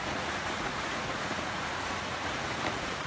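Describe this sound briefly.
Steady rain falling on trees and broad leaves, an even hiss that holds without a break.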